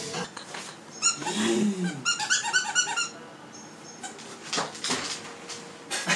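A dog growling briefly, then a quick run of short, high squeaks from a squeaky plush dog toy being squeezed in front of it.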